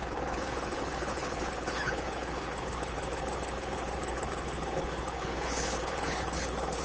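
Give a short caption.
Torpedo TD 55 tractor's diesel engine running steadily at an even, unchanging speed, heard close up from the bonnet.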